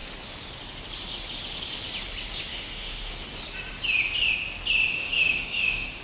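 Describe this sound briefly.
Birds singing over a steady hiss of outdoor background noise: short repeated chirps and trills, with a few upward-sliding calls.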